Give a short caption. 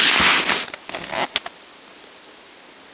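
Cardboard shoebox being handled.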